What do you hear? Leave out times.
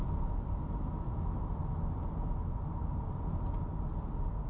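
Toyota Fortuner's 2.7-litre naturally aspirated four-cylinder petrol engine and road noise heard from inside the cabin while driving, a steady low hum whose pitch shifts a few times with engine speed.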